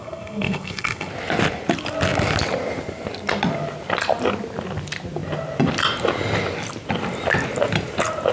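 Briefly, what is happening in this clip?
Close-miked chewing of mutton curry and rice.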